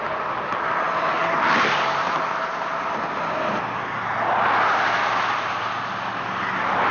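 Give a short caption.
Highway traffic.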